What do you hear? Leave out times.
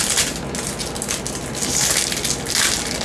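Plastic packaging wrapper crinkling as it is handled, faint and irregular.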